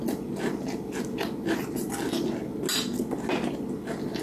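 A person chewing a mouthful of leafy green salad close to the microphone: soft, moist crunching with many small clicks, and two louder sharp clicks about three seconds in.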